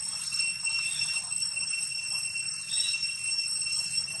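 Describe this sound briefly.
Steady high-pitched insect drone, one unbroken tone with overtones, with a few faint rustles.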